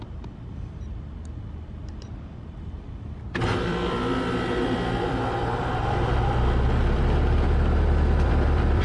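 A 5-ton air conditioner condensing unit's compressor kicks on about three seconds in and starts right up, helped by the potential relay and start capacitor of the hard start kit now wired in. It settles into a steady running hum, whose low drone grows louder a few seconds later.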